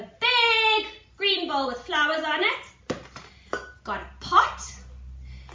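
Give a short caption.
Mostly a woman talking.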